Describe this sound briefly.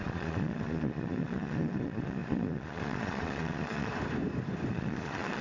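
Sanriku Railway 36-200 diesel railcar running steadily as it moves slowly along the tracks.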